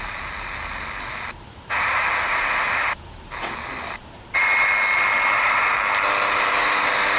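DEGEN DE1103 shortwave radio hissing with static as it is tuned across the bands, cutting out briefly three times as the frequency jumps. About halfway through it settles on a louder signal, first with a steady high whistle and then a steady buzz: the weird buzzing signal that fills the band from about 3 to 12 MHz.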